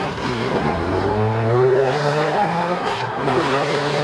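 Engine accelerating, its pitch climbing steadily, dropping briefly about three seconds in as at a gear change, then climbing again.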